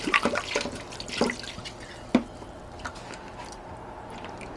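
Red wine glugging and splashing as it is poured from a bottle into a plastic container of short ribs, with one sharp knock a little over two seconds in.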